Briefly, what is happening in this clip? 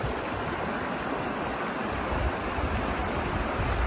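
Steady rush of water from a rocky mountain stream and waterfall, splashing over stones.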